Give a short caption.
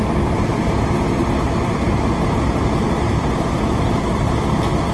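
Fire engines' diesel engines running at the scene, a loud, steady drone.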